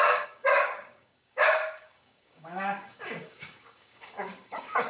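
Labrador retriever barking three times in quick, loud, short barks, then a run of lower pitched whines and grumbles that bend up and down: a fussy dog demanding more massage.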